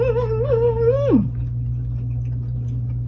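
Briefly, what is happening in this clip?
A woman humming a long, wavering "mmm" of enjoyment with her mouth closed while savouring a bite of food.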